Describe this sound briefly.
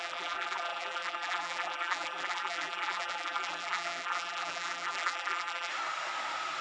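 A hose spray nozzle jets water onto a screen-printing screen to wash out the exposed emulsion.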